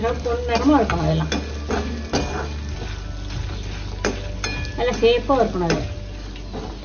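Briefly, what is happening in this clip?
Perforated steel spoon stirring and scraping dal, red chillies and nuts around an aluminium kadai, with repeated clicks and scrapes of metal on the pan over the light sizzle of the ingredients roasting in coconut oil.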